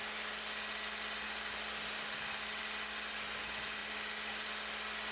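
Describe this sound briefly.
Handheld electric coil whisk running at a steady pitch in a steel bowl of oil and water, whipping a homemade lotion mixture so that it emulsifies and thickens.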